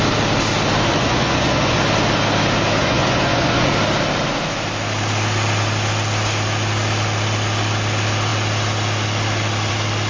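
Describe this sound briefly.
Ingersoll-Rand DM45 crawler blast hole drill running while drilling: a loud, steady drone from its Cummins N14 diesel engine and air compressor.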